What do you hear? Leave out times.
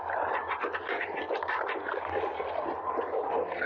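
Tiger eating raw meat from a steel bowl: wet chewing and crunching with many sharp clicks, over a low hum.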